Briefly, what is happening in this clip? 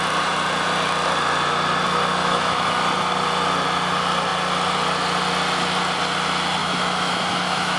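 2010 Rayco RG1625A walk-behind stump grinder's gasoline engine running steadily as the machine is driven across pavement.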